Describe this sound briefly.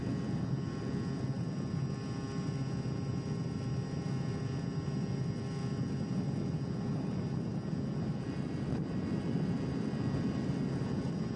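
Mini Talon RC plane's Sunnysky 2216 KV1250 brushless electric motor spinning an APC 9x6 propeller in cruise flight: a steady high-pitched motor whine over a continuous rush of air across the onboard camera's microphone.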